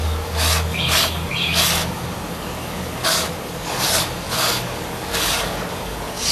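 Fingertip swiping across a smartphone's glass touchscreen: about eight short, faint swishes spread over several seconds, a couple of the early ones with a brief squeaky tone.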